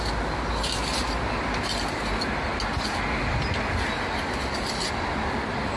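Short scratchy scrapes of a small steel pointing trowel working burnt sand mastic into the joint around a window frame. A steady low background rumble runs underneath.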